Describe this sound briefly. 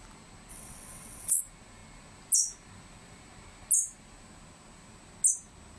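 Pet squirrel giving a short, high, bird-like chirp over and over.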